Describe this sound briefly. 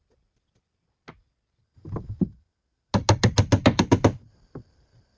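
Hammer blows on wooden planks, coming in quick runs of strikes with pauses between, as boards are nailed onto a timber frame.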